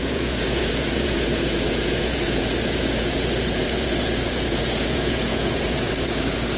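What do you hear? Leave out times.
A mass of mealworms crawling over one another in grain, giving a steady, even rustling hiss.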